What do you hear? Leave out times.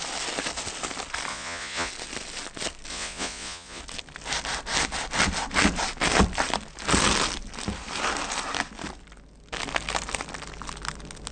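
Clear plastic sandwich wrap crinkling and rustling as hands fold and press it tightly around a thick sandwich.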